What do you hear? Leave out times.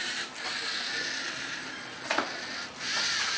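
LEGO Mindstorms NXT geared servo motors whining as the robot drives and turns, the whine wavering in pitch and stopping and starting several times.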